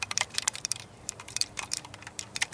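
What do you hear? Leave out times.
Shaken can of ginger ale spraying soda out of a BB hole: a fast, irregular crackling and spitting of fizzing liquid.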